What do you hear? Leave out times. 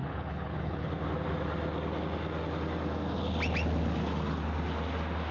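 Scania R560's 16-litre V8 diesel on straight pipes.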